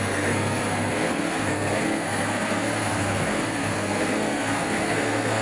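Kenworth truck's diesel engine running hard under load as it drags a truck-pulling sled, a loud, steady drone with a deep hum that holds even throughout.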